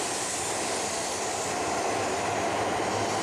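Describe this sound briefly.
E5 series Shinkansen train pulling out past a platform. Its running noise swells as the cars go by, with a steady high tone through it.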